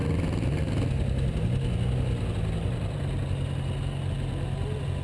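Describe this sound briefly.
Motorcycle engine running at a steady idle.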